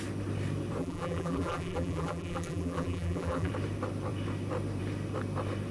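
Sakura Pigma Micron fineliner writing letters on paper: a run of short, faint strokes of the nib on the page. A steady low hum lies underneath.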